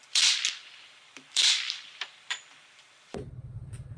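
Two quiet shots, about a second apart, from a Glock 20 10mm pistol fitted with a SilencerCo Hybrid 46 suppressor, each followed by a few light clicks. The HSM 200-grain rounds are subsonic, so there is no crack of the sound barrier. A steady low rumble starts near the end.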